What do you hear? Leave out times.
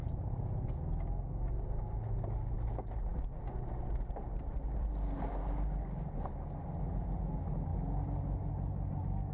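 First-generation Subaru Forester's flat-four engine, heard from inside the cab, running with a low rumble while down on power: a failed coil pack has cut two of its cylinders.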